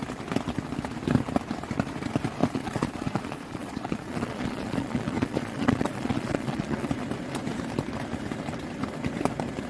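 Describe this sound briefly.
Small canister gas camping stove burning steadily under a pot of simmering soup, a constant rushing hiss, with scattered light taps and clinks.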